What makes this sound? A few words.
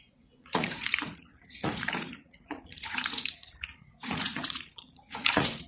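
raw chicken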